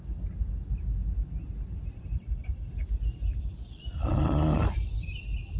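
Outdoor pond-side ambience: a steady high insect trill over a low rumble, with one short, wordless throaty sound from a person's voice about four seconds in.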